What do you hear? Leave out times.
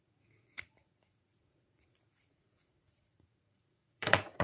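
Plastic liquid-lipstick tube being handled. The applicator wand goes back in with a small click, a few faint ticks follow.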